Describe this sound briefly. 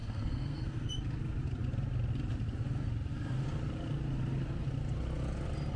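Motorcycle engine of a tricycle (motorcycle with sidecar) running steadily under way, heard from the rider's seat.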